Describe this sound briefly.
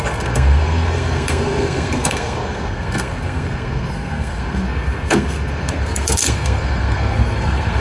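Scattered sharp plastic clicks and snaps from the trunk-lid liner and its push-in trim clips being pressed back into place, about seven over the stretch, over a steady low hum.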